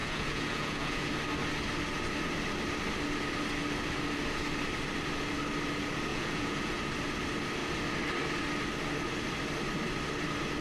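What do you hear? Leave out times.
Running noise of a JR Central 313 series 2500 subseries electric train, heard from inside the car: a steady rolling rush with a few constant hums, at an even speed.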